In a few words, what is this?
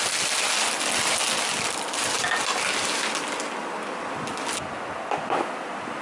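plastic packaging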